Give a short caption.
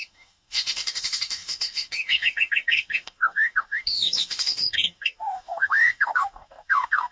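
White-rumped shama (murai batu) singing loudly and continuously. Its varied whistled phrases rise and fall, beginning with a run of repeated short whistles.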